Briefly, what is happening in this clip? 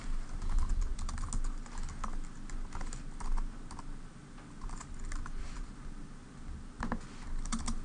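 Typing on a computer keyboard: irregular runs of key clicks.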